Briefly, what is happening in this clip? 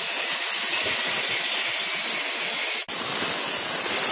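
Plasma cutter cutting through steel frame metal.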